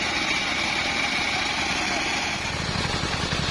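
Engine of a band sawmill running steadily, with a high whine over it; about two and a half seconds in it becomes louder and lower, with an even pulsing beat.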